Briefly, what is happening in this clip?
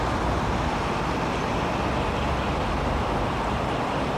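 Steady drone of a small ferry's engine, mixed with a rush of water and wind.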